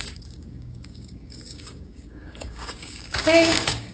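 Mostly quiet, with a few faint snips and soft rustles of small dissecting scissors cutting the connective tissue that holds a preserved fetal pig's skin to the leg muscle.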